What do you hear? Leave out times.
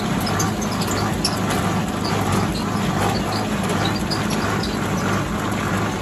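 Tractor engine running steadily at working speed, driving a Massey Ferguson 1840 small square baler through its PTO shaft while it bales straw: a continuous low drone with light scattered clicking from the baler.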